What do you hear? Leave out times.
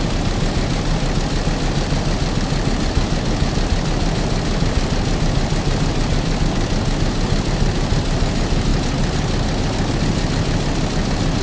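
Lässer MD5 schiffli embroidery machine, driven by a retrofitted servo system, stitching at 400 rpm: a loud, steady mechanical clatter of its needle row.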